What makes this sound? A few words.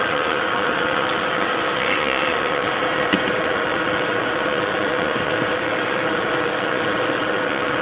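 electrical hum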